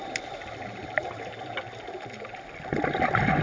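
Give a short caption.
Scuba regulator breathing heard underwater.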